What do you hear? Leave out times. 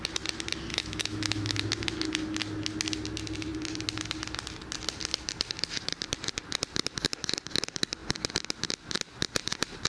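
Rapid fingernail tapping on a thin red plastic light filter held close to a binaural dummy-ear microphone: a dense, fast run of crisp clicks.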